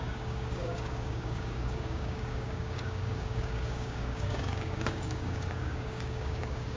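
Birds feeding on a platform feeder, pecking and cracking sunflower seeds: scattered sharp taps and clicks, with a few faint, short, high chip notes. A steady low hum runs beneath.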